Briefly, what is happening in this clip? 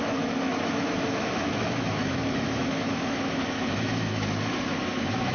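Scania P-series heavy tractor unit's diesel engine pulling a low-loader carrying a tracked excavator, with its horn sounding.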